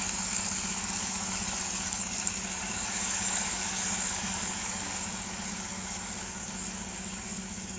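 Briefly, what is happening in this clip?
Water poured from a steel tumbler into a hot pressure cooker of sautéed rice and peas: a steady hiss that slowly fades, over a steady low hum.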